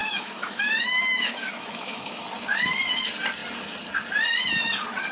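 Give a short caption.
An animal calling over and over.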